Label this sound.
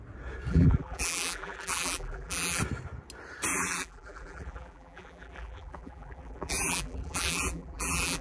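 spray can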